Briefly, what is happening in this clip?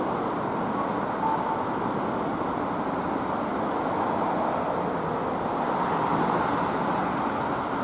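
City road traffic: a steady wash of engines and tyres from passing vehicles.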